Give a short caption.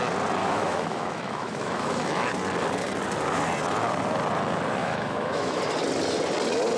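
Many motorcycle engines running and revving together, the wavering buzz of several motocross dirt bikes practising on the track.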